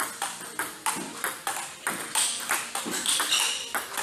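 Table tennis forehand warm-up rally: a steady run of sharp clicks, about three to four a second, as the ball alternately strikes the paddles and bounces on the table.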